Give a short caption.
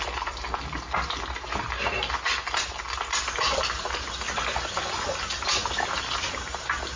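Eggs frying on low heat in bacon fat in a pan under a glass lid.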